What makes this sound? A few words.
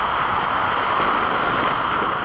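wind noise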